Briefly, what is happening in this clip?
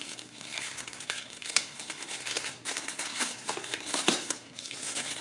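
Plastic bag crinkling and crackling as hands work a small device out of it, in irregular sharp crackles.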